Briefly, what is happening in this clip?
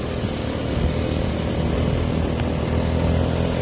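Stand-up scooter motors whining while riding, the pitch rising and falling with speed, over steady wind and road noise.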